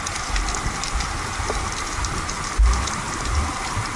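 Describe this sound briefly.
Underwater sound picked up by a submerged camera: a steady crackle of many small, irregular clicks, with dull low thumps from the water and the moving camera.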